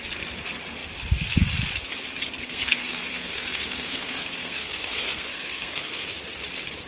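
Garden hose spraying water onto a painted wall: a steady hiss of spray that grows stronger about two and a half seconds in. A couple of low thumps come just before that.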